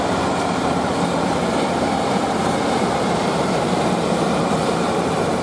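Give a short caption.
Commuter train of bilevel passenger cars rolling past at close range, wheels rumbling and clicking over the rails.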